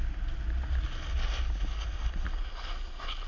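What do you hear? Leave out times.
Wind rumbling on a pole-mounted GoPro Hero 3's microphone while a snowboard slides and scrapes over snow, with scattered clicks.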